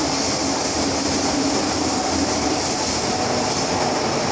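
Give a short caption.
Hong Kong MTR Island Line M-Train running through a tunnel, heard from inside the carriage: a loud, steady rumble and rush of wheels and running gear, with a few faint humming tones.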